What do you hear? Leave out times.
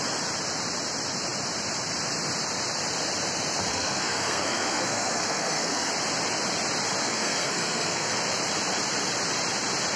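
Mountain stream rushing over rocks, a steady noise of water.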